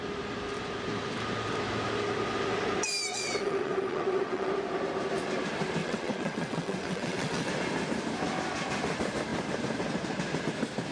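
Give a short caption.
A train passing close by at speed, its wheels clicking over the rail joints.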